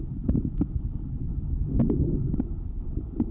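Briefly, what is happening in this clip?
Underwater sound beside a boat hull.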